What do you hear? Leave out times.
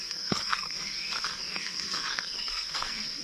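Outdoor farm ambience: a steady high insect drone with scattered bird chirps and whistles, and soft footsteps.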